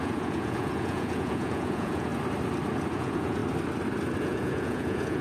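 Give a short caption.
Mobile rice mill running: its diesel engine and the huller and polisher machinery going together in a steady, loud mechanical din that does not change.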